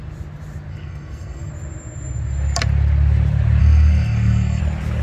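Low engine rumble of a passing motor vehicle, swelling from about one and a half seconds in, loudest near the middle, then fading away. A single sharp click comes about two and a half seconds in.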